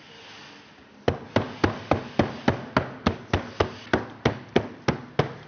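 Rubber grout float tapping paper-faced glass mosaic tile sheets to seat them: about sixteen even knocks, roughly three a second, starting a little under one and a half seconds in.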